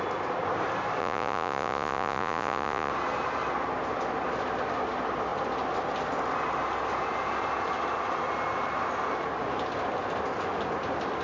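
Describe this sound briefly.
Ride noise inside a Bristol VR double-decker bus on the move: steady engine and road rumble with scattered body rattles. A high whine rises slowly in pitch several times as the bus picks up speed.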